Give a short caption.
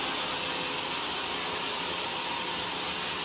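Vertical band sawmill blade running lengthwise through a heavy joar wood beam, a steady sawing noise.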